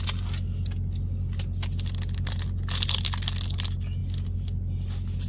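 A foil Pokémon booster pack being torn open and crinkled by hand, the rustling densest about two and a half seconds in. Under it runs the steady low drone of an idling semi-truck.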